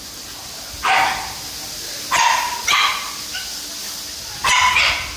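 Small dogs barking as they scuffle together: five sharp, high yaps, one about half a second in, a pair in the middle and a pair near the end.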